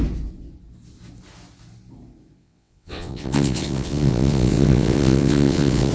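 Stannah passenger lift with a thump, then after a brief near-silence a loud, steady rumble with a low hum from about two and a half seconds in as the car runs. The rough running is a sign, the owner reckons, that it just needs some oiling.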